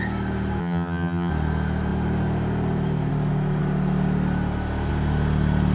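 Small underbone motorcycle engine running steadily at low speed as the bike rides closer, growing a little louder near the end.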